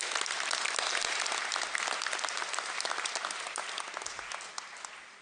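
Audience applauding, strongest at the start and dying away over about five seconds.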